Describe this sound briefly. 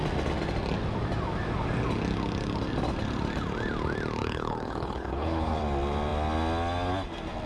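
Yamaha F1ZR's two-stroke single-cylinder engine, breathing through a CLD C1 aftermarket exhaust, pulling under throttle while riding, its pitch rising and falling with the revs.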